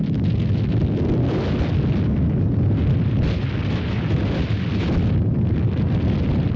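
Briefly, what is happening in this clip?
Storm wind buffeting the microphone.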